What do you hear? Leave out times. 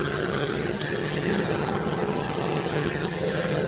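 Gas blowtorch flame burning with a steady rushing hiss as it singes the hide of a cow's head and hooves.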